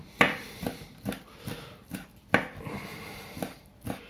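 A sharp kitchen knife chopping salted herring fillets finely on a cutting board: uneven knocks of the blade, about two a second.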